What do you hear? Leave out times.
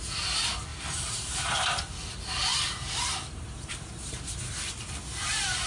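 Cloth wiping a window screen door: irregular rubbing strokes.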